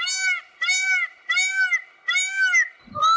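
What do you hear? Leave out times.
Peacock (Indian peafowl) calling.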